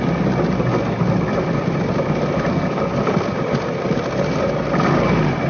Riding home from work on Vespa